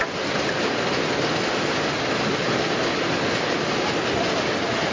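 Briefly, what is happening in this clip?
Heavy rain falling in a steady downpour, a dense, even rushing hiss.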